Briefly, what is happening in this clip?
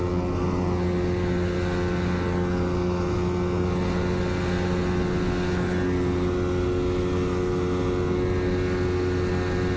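Honda Vario scooter's single-cylinder engine held at full throttle at high speed, a loud, steady drone that barely changes pitch, with wind rush on the microphone.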